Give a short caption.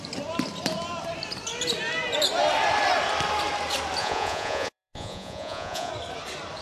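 Court sound of a basketball game in a hall: the ball bouncing on the floor, with players' and crowd voices and short sharp ticks.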